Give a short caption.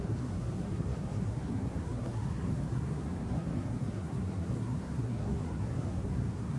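Steady, deep white noise played as a sleep sound, weighted toward the low end like a dull rumble, with no change in level or character.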